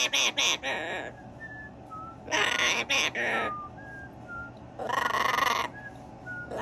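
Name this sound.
macaw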